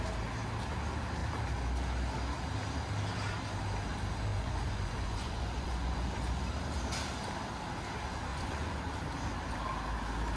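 Road traffic on a city street: the low rumble of passing vehicle engines and tyres, swelling near the end as a vehicle draws close.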